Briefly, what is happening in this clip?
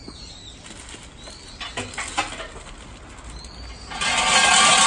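A large brass shrine bell (suzu) shaken by its rope, which sets off a loud, jangling metallic rattle.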